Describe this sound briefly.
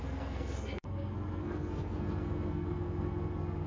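Car engine idling.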